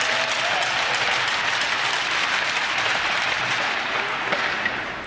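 Crowd applauding a player's introduction, tapering off near the end.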